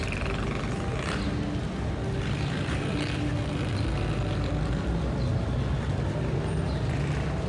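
A motor vehicle engine running steadily, a low hum under street noise, with brief louder swooshes about one and three seconds in.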